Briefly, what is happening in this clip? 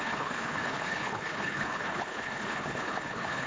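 Steady road and wind noise inside a car's cabin while cruising at highway speed, with a thin high tone running under it.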